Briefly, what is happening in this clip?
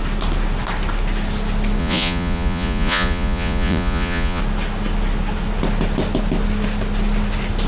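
Scattered light taps and scratches of a kitten's paws and claws on a large ball and a hard floor.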